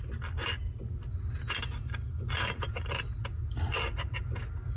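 Scattered light clicks and clinks of small steel cape chisels being handled in a red plastic holder, the sharpest click a little under two seconds in, over a steady low hum.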